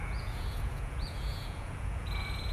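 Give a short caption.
Birds chirping.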